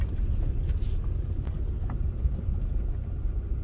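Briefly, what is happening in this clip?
Steady low rumble of a car's engine and tyres, heard from inside the cabin while driving.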